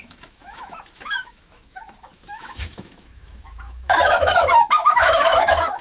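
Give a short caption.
Short, scattered soft calls from poultry.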